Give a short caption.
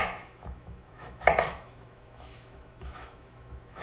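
Chef's knife slicing delicata squash into half-inch pieces on a wooden cutting board.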